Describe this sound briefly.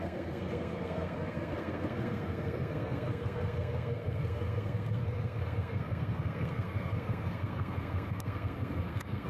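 A train running past close by.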